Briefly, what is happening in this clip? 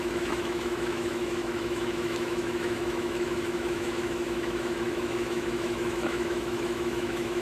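Pool water splashing and trickling steadily, over a constant low hum.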